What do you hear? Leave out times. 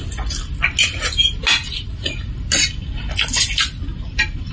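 Metal forks clicking and scraping against plastic plates as two people twirl and eat spicy instant noodles, with short noodle slurps in between. The clicks are scattered and irregular.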